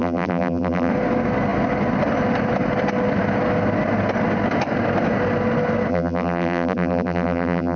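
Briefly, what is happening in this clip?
Diesel-electric locomotive P22, a V/Line P class, running light with its diesel engine working steadily.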